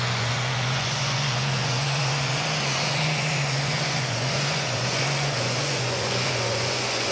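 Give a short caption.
Turbocharged International 66-series Super Pro farm pulling tractor engine running steadily at the sled, its pitch shifting slightly now and then.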